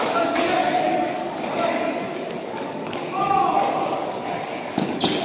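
Spectators' voices and calls in a large rink hall, with sharp knocks of a ball hockey stick on the plastic ball as a player stickhandles in alone on the goalie, and a louder crack of the shot near the end.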